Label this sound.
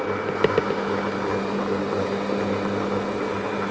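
kitchen mixer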